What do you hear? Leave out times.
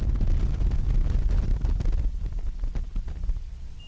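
Aviat Husky A-1C light aircraft on its ground roll after landing on a rough grass and dirt strip, heard from inside the cabin.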